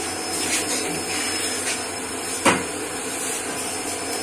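Kitchen clatter over a steady appliance hum: a light click at the start and one sharp knock a little over halfway through.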